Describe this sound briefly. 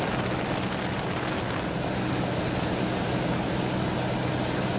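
An engine running steadily: a constant, unchanging drone with a low hum in it.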